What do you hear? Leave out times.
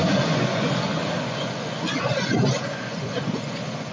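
Diesel truck engines pulling up a climb with tyre and road noise.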